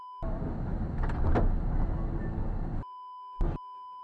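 A steady censor bleep, then in-vehicle road noise on a wet road with a loud bang about one and a half seconds in as a car crashes ahead. Two more censor bleeps come near the end, split by a brief burst of sound.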